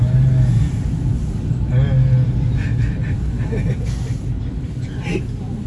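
High-speed passenger elevator car descending, giving a steady low rumble that eases and grows quieter near the end.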